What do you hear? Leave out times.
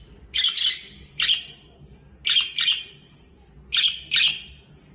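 Budgerigar chirping.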